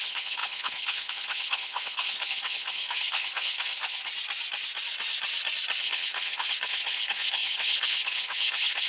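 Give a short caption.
Air compressor converted into a single-cylinder piston engine, running on compressed air. Air hisses from its valves in rapid, even puffs with each stroke.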